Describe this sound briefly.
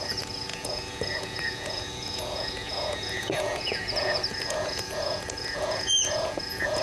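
Night chorus of frogs and insects.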